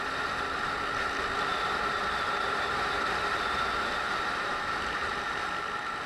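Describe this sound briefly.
Riding noise from a Honda MSX125: its 125 cc single-cylinder engine running at a steady pace, mixed with wind rush on the camera microphone.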